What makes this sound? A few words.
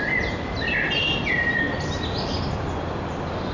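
bird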